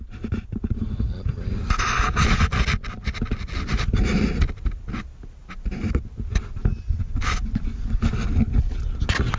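Irregular rustling, scraping and rubbing against a body-worn camera's microphone, a dense jumble of knocks and scrapes with a low rumble underneath, louder for a moment about one and a half seconds in.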